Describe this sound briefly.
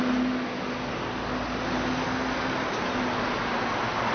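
Road traffic on a city street.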